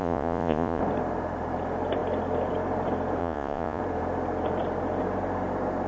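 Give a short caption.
2015 Triumph Explorer XC's three-cylinder engine running steadily under a motorcycle ride, mixed with wind and road noise. A few faint ticks are heard along the way.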